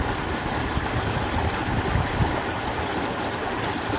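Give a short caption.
Wind blowing on an outdoor microphone: a steady rushing noise with irregular low buffeting.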